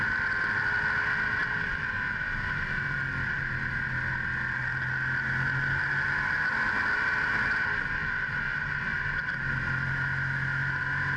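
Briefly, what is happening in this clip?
V8 engine of a modified stock car running hard at racing speed, heard from a hood-mounted camera beside its open air cleaner, with wind noise.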